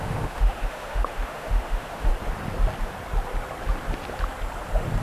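Small stream trickling over a shallow gravel riffle, faint, with irregular low thumps underneath.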